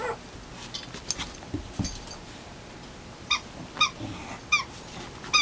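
A small dog giving short, high-pitched squeaky whines while it spins after its tail: one short whine at the start, four quick squeaks about half a second apart in the middle, and a longer whine near the end. A few light clicks and a soft thump come in between.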